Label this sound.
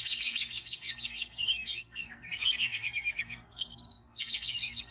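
robin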